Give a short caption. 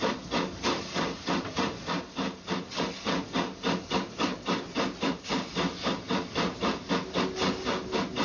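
Exhaust of the LB&SCR A1X 'Terrier' tank engine No. 32678 getting under way.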